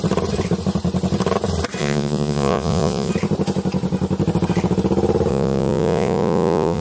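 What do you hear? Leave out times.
Kawasaki Z250 with an aftermarket SC Project exhaust, ridden under acceleration.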